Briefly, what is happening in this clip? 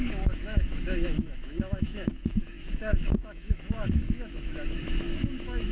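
Small motorcycle riding over a rough dirt and brick lane: a low engine hum under a steady rumble, broken by many irregular knocks and rattles from the bumps.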